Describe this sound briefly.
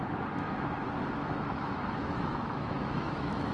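Steady road traffic noise from passing cars, with jet airliner engine noise mixed in.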